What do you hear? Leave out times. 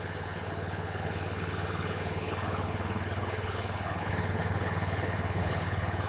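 A diesel engine running steadily.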